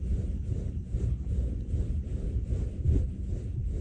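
Low, steady rumble of wind and rubbing handling noise on the microphone.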